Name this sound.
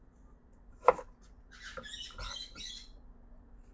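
carrot piece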